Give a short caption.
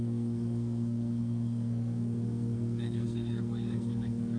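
The twin turbocharged six-cylinder piston engines and propellers of a Cessna 340 running at steady power in flight, heard inside the cabin as a loud, even drone.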